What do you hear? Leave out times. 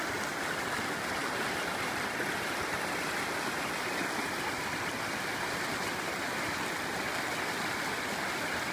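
Shallow stream flowing over a bed of rocks and stones, with a small riffle of white water: a steady, even rush of water.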